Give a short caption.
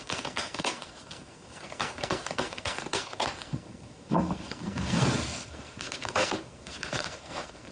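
Tarot cards being shuffled and laid out by hand: runs of quick flicks and snaps.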